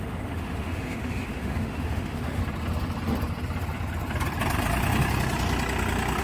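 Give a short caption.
Diesel tractor engine of a 2001 Eicher 485 running and working hard to drag a loaded trolley through wet mud.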